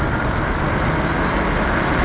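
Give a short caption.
Steady wind and tyre rumble from an electric bike rolling slowly over parking-lot pavement.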